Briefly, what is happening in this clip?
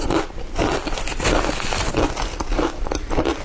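Frozen passion-fruit ice being bitten and chewed: a dense, continuous run of crisp crunches.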